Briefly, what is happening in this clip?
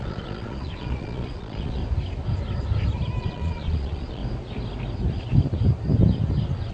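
Birds chirping and calling in short notes, with a few brief whistled tones, over a low, irregular rumbling background noise.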